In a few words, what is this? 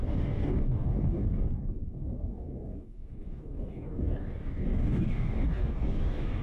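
wind noise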